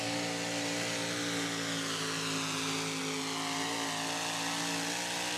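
Pulling vehicle's engine running flat out at a high, steady pitch, then cutting off sharply at the end.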